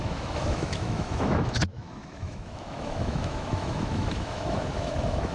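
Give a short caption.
Off-road dirt bike engine heard from a camera mounted on the bike while riding a rough trail.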